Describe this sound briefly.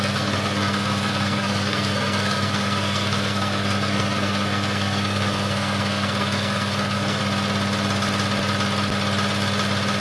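Super 8 film projector running.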